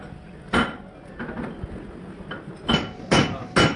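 Hammer blows on metal: two sharp strikes about a second apart, a pause of about two seconds, then three quicker strikes near the end. Each blow has a short metallic ring.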